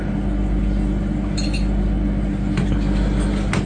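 Steady low hum of running aquarium equipment, with a faint bubbling haze, and two faint light clicks in the second half.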